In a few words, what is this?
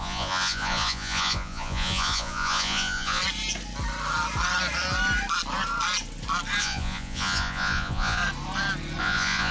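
goose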